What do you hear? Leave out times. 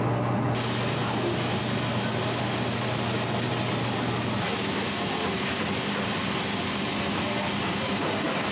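Commercial kitchen background noise.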